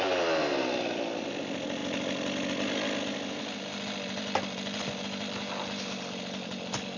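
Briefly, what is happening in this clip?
Gasoline chainsaw at full throttle, its high whine falling in pitch as the chain bites into a log and cuts through.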